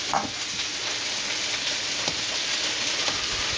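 Onions frying in hot oil in a pan, a steady sizzle, with one short knock about a third of a second in.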